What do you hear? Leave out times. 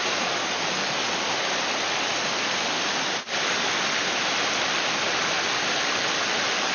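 Creek water rushing steadily, a full, even noise of running water.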